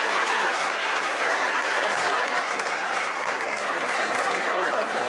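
A large crowd applauding with steady clapping.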